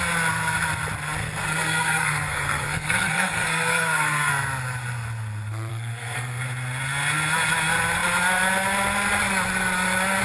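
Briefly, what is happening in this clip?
Rotax Max 125cc single-cylinder two-stroke kart engine at racing speed, heard onboard.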